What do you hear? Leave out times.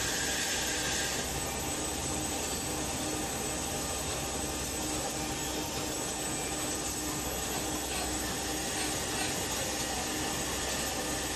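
Automated motor armature production machinery running steadily: a continuous mechanical whirr and hiss with a few faint steady whines.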